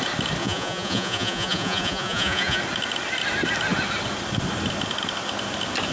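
Muffled, irregular hoofbeats of a horse loping on soft arena sand, with a wavering horse whinny from about one and a half to three and a half seconds in.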